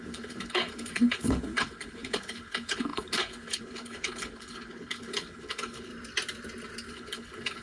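Plastic dye squeeze bottle being squeezed and pressed against folded fabric by a gloved hand, making irregular small clicks and crackles.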